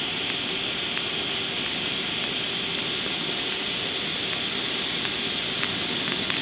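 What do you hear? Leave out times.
TIG welding arc on 4130 chromoly tubing, hissing steadily as the bead is laid.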